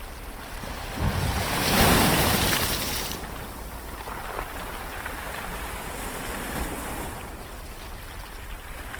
Kantrida, Rijeka, Snow near the sea
Sea splashing on the beach covered full of snow.